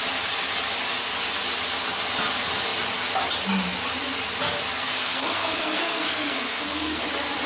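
Chopped vegetables and tomatoes frying in a pan on a gas burner, a steady sizzling hiss. A couple of light clicks of a small spoon against the steel spice tins come near the middle.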